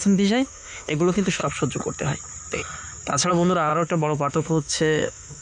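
A man talking, over a steady, high-pitched drone of insects that runs on without a break.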